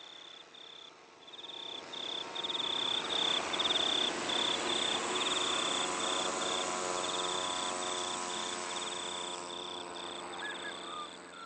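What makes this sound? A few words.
quadcopter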